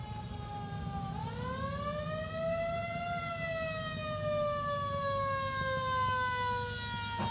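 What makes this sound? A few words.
siren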